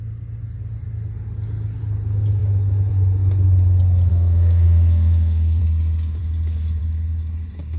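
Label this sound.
vehicle rumble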